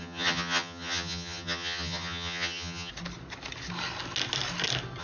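A paperboard box of plastic edible-ink markers being handled and opened, its flap rustling and scraping, then the pens sliding out and clicking against each other and the table, with the sharpest clicks a little past four seconds in.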